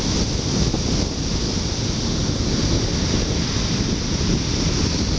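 Ocean surf breaking: a steady loud rush, with wind buffeting the microphone into a heavy low rumble.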